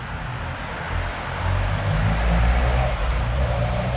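Cars driving past on the street: engine and tyre noise swells to a peak a little before the end, then eases slightly.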